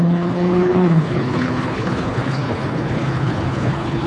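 McLaren 675LT's twin-turbo V8 pulling away, its note rising slightly and then dropping suddenly about a second in, after which it runs at a lower, steady pitch as the car moves off.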